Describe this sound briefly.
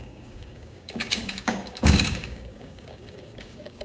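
A wooden door being opened.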